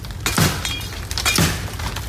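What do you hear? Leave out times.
Machete chopping into a small tree trunk.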